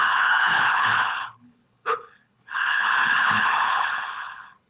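A woman's forceful breath pushed out through a wide-open mouth: two long hissing exhalations of about one and a half and two seconds, with a quick sharp in-breath between them.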